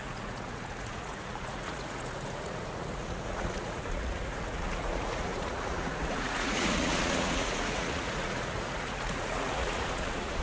Soundscapes > Nature
AMBIANCE mer cailloux et petit bouillon - sea
Ambiance de la mer proche cailloux, gros plan, petits bouillons - shore, seaside, waves, ocean, stones field-recording, soundscape, couple ORTF
atlantic, coast, field-recording, ocean, proximity, sea, seaside, shore, soundscape, stones, water, waves